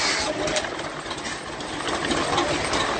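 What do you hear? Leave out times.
Sandpaper held against a wooden baseball bat spinning on a belt-driven wood lathe.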